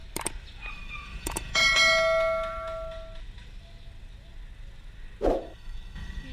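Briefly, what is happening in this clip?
A few sharp clicks.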